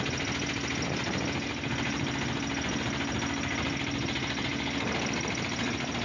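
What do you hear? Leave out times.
A boat's inboard engine running steadily with a rapid, even chug, over the rush of wind and choppy sea.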